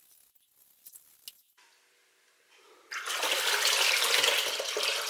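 Water flushing through a Land Rover Series oil bath air filter housing and pouring out of its centre tube into a bucket of dirty water, splashing loudly from a sudden start about two and a half seconds in and easing off near the end. Before it, faint small clinks as the filter mesh is handled in the bucket.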